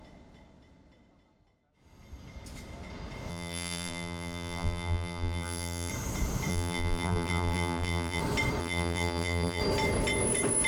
富岡機廠, Yangmei City - Train being tested
Train traveling back and forth to test
Zoom H6 MS +Rode NT4 ( Railway Factory 20140806-11)